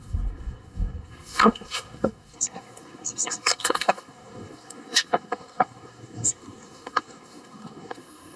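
Wooden sword handle handled on a wooden tabletop: scattered sharp wooden knocks and clicks, the loudest about a second in and a quick cluster about three and a half seconds in.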